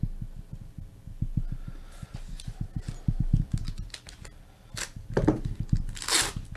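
Foil wrapper of a Panini Select football card pack being handled and torn open, crinkling, with one long loud rip about six seconds in. Soft low thumps of handling run underneath.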